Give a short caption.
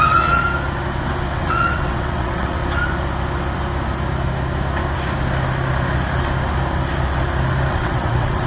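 Plasser & Theurer 08-475 Unimat 4S switch-and-crossing tamping machine running with a steady diesel drone and working noise. A few short rising squeals cut through.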